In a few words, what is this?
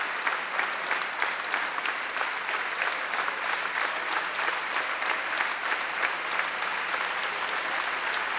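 audience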